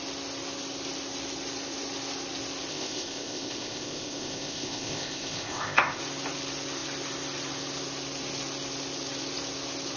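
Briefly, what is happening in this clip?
Pork belly slices sizzling steadily in a hot pan, over a steady low hum.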